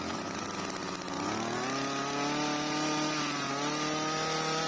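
Makita MEM302 31cc brush cutter engine firing up and running. It rises in speed about one and a half seconds in, then holds a steady fast idle.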